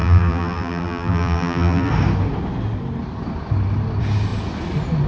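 Fire engine's diesel engine running as the truck pulls out of the station bay, with a short burst of air hiss about four and a half seconds in, typical of its air brakes as it stops.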